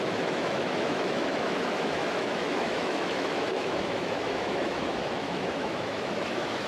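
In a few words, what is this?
ocean surf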